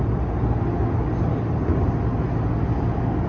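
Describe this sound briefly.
Odakyu 8000 series commuter train running through a tunnel, heard from inside the driver's cab: a steady rumble of wheels and running gear with a constant low hum.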